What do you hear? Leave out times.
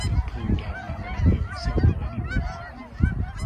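A large flock of Canada geese honking and clucking, many calls overlapping without a break.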